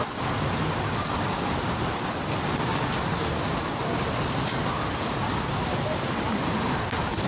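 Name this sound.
horse hooves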